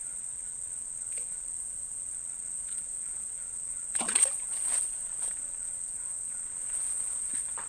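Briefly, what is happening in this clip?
Steady high-pitched drone of insects.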